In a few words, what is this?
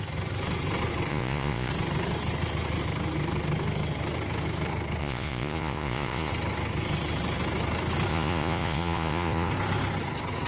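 tractor engine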